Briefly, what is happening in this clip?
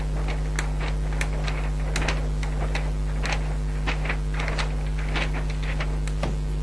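Experimental keyboard improvisation made of a steady electrical hum.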